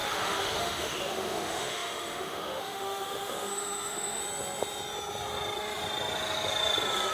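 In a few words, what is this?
RC helicopter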